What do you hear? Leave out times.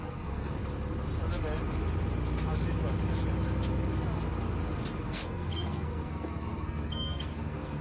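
Transbus ALX400 Trident double-decker bus heard from inside the passenger saloon while on the move: its diesel engine runs steadily, rising and falling in pitch several times through gear changes.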